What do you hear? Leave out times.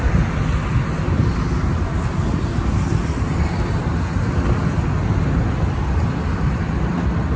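Steady road traffic.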